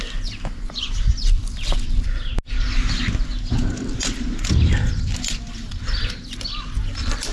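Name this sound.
stones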